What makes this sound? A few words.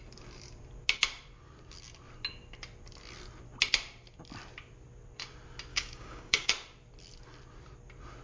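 ratchet wrench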